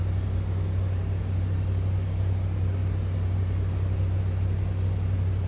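Steady low electrical or machine hum from the room, unchanging throughout.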